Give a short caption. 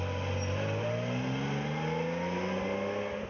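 Engines of vintage open sports racing cars accelerating past one after another.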